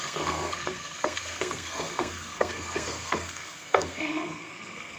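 Wooden spoon stirring chicken in a non-stick pot, with repeated short knocks and scrapes against the pot over a soft sizzle from the simmering gravy. The stirring ends about four seconds in with a last louder knock, leaving only the sizzle.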